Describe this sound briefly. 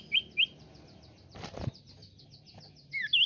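Common iora (cipoh) singing: long, level whistles alternating with quick runs of sharp, falling notes, in phrases separated by short pauses.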